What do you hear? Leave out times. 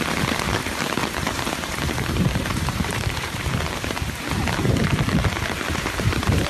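Steady rain falling on soaked ground and standing floodwater, a dense hiss of drops with no break.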